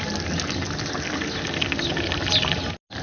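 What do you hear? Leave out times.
Chicken and potato curry boiling hard in a kadai over a wood fire: a steady bubbling hiss with small scattered pops.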